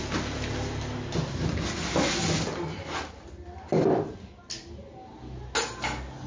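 A cardboard shipping box being unpacked: foam packing and plastic wrapping rustle and scrape as they are lifted out, with one loud thump about three and a half seconds in and a few shorter knocks after it.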